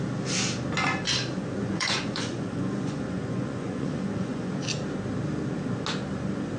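A metal spoon scraping and clinking against a frying pan as sauce is spooned out. A quick cluster of short scrapes comes in the first couple of seconds and two more later, over a steady low hum.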